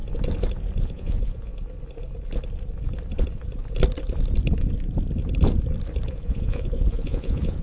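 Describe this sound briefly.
Element Pikes folding bike rattling and knocking as it rides over a rough dirt track, with frequent short knocks over a steady low rumble of wind on the microphone.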